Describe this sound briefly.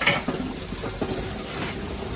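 Steady running and splashing water from the garden pond.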